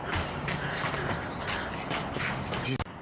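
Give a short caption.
Footsteps on stony, gravelly ground.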